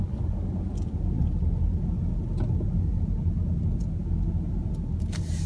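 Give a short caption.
Steady low rumble of a car's engine and tyres, heard from inside the cabin while driving.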